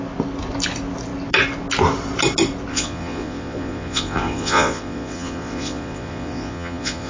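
Chopsticks clicking against dishes and the wet mouth sounds of eating close to the microphone, a scatter of short sharp clicks and smacks, the sharpest about one and a half seconds in. A faint steady low hum runs underneath.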